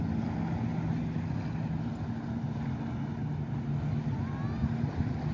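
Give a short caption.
Jet ski engine running steadily under load as it pumps water up the hose to a flyboard, its note shifting slightly as the throttle changes, with a hiss of water spray.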